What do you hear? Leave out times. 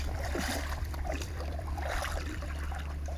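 Water splashing and lapping as a dog swims, with scattered small splashes over a steady low rumble.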